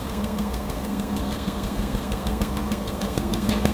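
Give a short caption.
Powdered sugar being dusted from a small sieve over peeled peach balls in an enamel container: a faint, fine patter of many light ticks.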